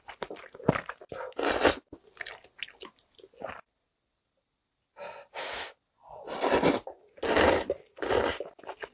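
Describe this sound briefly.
Mukbang eating sounds.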